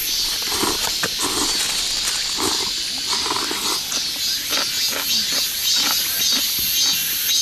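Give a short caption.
A steady outdoor insect chorus chirring in a high, pulsing trill. Soft scattered clicks and faint voices sit beneath it.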